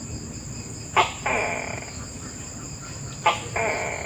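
Tokay gecko calling "to-kek" twice, about two seconds apart, from a recording played back on a phone. Each call is a sharp short note followed at once by a longer second note.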